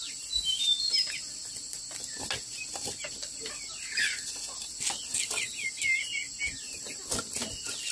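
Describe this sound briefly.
Chickens clucking.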